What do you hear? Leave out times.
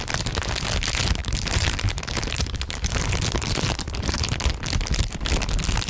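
Clear plastic bags crinkled and scrunched by hand right against a microphone: dense, continuous crackling with low handling thumps underneath.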